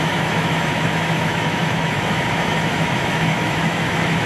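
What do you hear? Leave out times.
Fire engine's diesel engine and fire pump running steadily while pumping water to the hoses, a constant drone with a steady low hum and no change in speed.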